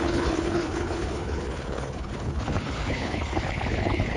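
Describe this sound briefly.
Wind buffeting the microphone over waves and spray at sea.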